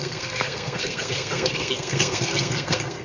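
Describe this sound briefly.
Water poured from a cup into the bowl of an Air Head composting toilet, splashing and trickling down the liquids drain.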